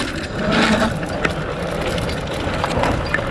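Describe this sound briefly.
Fatbike riding dirt singletrack: wide tyres rolling and rumbling over the ground, with knocks and rattles from bumps.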